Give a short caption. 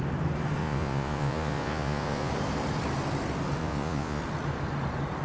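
Street traffic: a car drives past close by, over a steady low hum of engines.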